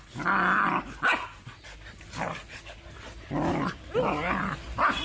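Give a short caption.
Two German Shepherds, a puppy and an older young dog, growling and barking as they play-fight. The noise comes in several bursts with short lulls between.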